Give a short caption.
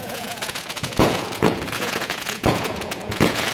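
Aerial fireworks going off.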